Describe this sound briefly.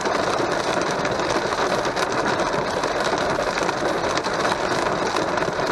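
Heavy rain and hail drumming on a car's roof and windscreen, heard from inside the car: a loud, dense, steady patter of many small hits.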